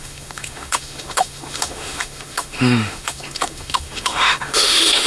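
Close-up mouth sounds of a person chewing grilled octopus: sharp wet smacks and clicks about two to three a second, a short falling 'mm' about three seconds in, and a slurp near the end.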